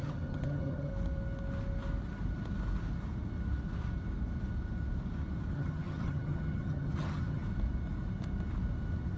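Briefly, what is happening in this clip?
Jet airliner's turbofan engines at takeoff power heard from inside the cabin over the wing: a loud, steady rumble through the takeoff roll and lift-off.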